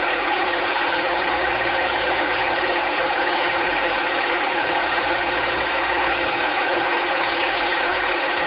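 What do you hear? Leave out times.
Steady mechanical whirring of a cine film projector's motor and film transport.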